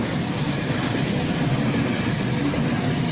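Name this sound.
freight train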